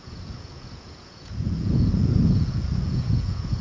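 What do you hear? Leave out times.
Steady high-pitched chirring of insects in the grass.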